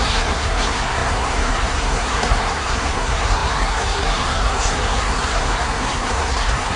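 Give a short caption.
Steady heavy rain.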